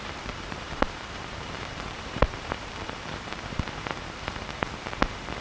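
Steady faint hiss with sharp clicks, three loud ones about a second, two and five seconds in, plus a few fainter ticks: the empty soundtrack noise of a silent film transfer.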